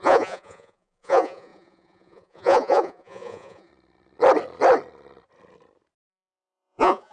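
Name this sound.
dog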